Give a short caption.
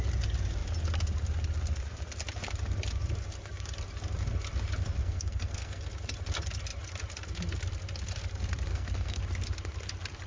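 Low, steady rumble of a vehicle driving along a rough, snowy dirt track, with scattered knocks and rattles.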